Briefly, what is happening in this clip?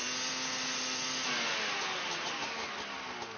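Arctic Cat F7 snowmobile's 700cc two-stroke twin being revved hard from idle, the pitch rising and falling as the throttle is opened and eased several times.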